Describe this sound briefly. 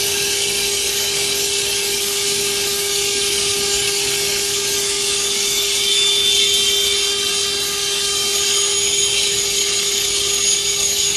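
Automatic glass milling and notching machine's spindle running with a steady whine as its water-cooled cutter mills into a glass sheet.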